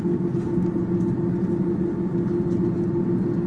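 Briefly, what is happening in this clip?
Inside the cabin of an Airbus A330-300 taxiing after landing: a steady drone of the engines at idle and the cabin air, with a low hum holding two steady tones.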